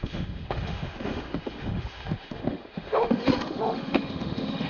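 Boots splashing through shallow water as the inflatable is pushed off, then a Mercury 3.3 hp two-stroke outboard starts about three seconds in and runs at a steady idle.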